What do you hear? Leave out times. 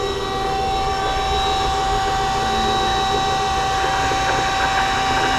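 Peerless VB-1820XL vertical band saw running.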